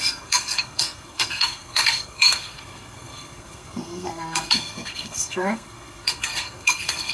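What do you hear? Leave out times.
Spoon scraping and clicking against the inside of a ceramic bowl as the last of the cake batter is scraped out into the steamer.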